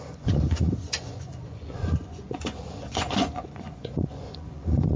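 Metal amplifier case parts being handled and set down on a workbench: a few scattered knocks and clunks, with a sharp click about three seconds in.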